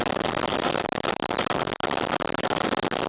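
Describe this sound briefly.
Formula Vee race car's air-cooled Volkswagen flat-four running hard, heard on board over heavy wind and road noise, its pitch rising and falling repeatedly with gear changes and corners.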